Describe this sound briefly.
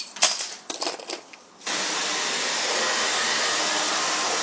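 A few clicks and clatters of plastic toy blocks being handled.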